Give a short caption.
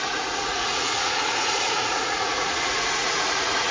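Model jet turbine of a large thrust-vectored RC jet running steadily, a whine with a rich stack of tones over a rushing haze.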